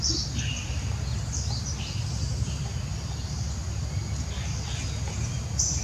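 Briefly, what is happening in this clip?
Outdoor ambience: a steady high insect drone with many short high chirps scattered throughout, over a low steady rumble.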